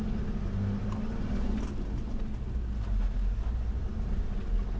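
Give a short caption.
Toyota Land Cruiser 70's 1HZ straight-six diesel running as the truck drives on a dirt and gravel forest road, over a steady low rumble of tyres on the track, with occasional sharp ticks from stones.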